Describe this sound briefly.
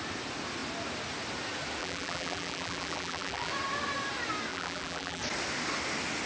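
Rushing water of a spring-fed mountain river tumbling over rocks: a steady, loud hiss.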